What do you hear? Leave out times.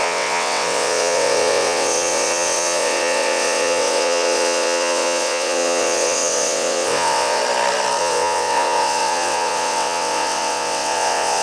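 Bench-mounted jigsaw, its blade sticking up through the table, running and cutting through a wooden board in a steady whine.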